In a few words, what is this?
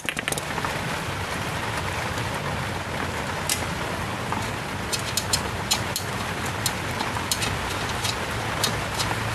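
ratchet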